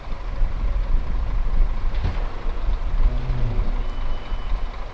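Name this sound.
fire truck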